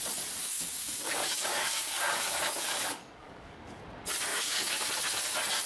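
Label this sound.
air blow gun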